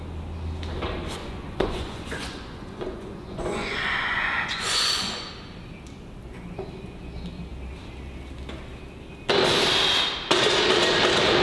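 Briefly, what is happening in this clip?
A heavy bench press set: a loaded barbell knocking and clanking in the bench's rack hooks, with a few sharp metal knocks.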